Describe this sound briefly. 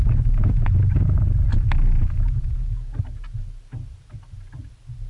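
Small motorboat under way: a loud low rumble of the boat running, with many short knocks.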